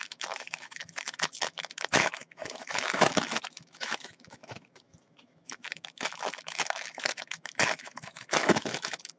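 Foil trading-card pack wrappers being ripped open by hand and crinkled, in two long stretches of crackling and rustling with a brief lull about halfway through.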